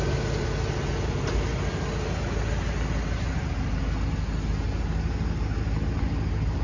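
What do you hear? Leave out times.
Steady low rumble of a vehicle engine, with wind on the microphone.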